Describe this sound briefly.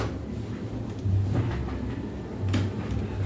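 Plastic casing of a portable air conditioner being handled and fitted back together: scattered light clicks and knocks.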